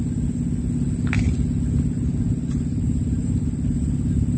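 Steady low rumble with a constant mechanical hum, like a motor running, and a faint tick about a second in.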